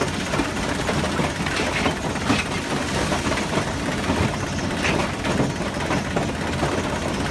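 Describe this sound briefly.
Giporec Giga 150 rubble-processing machine at work: stones and concrete chunks clatter and knock constantly over its steel deck, over the steady drone of the running machine.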